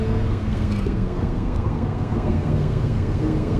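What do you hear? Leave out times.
Mazda MX-5 NB's 1.8-litre four-cylinder engine heard from inside the cabin, revving up and falling back again and again as the car is drifted.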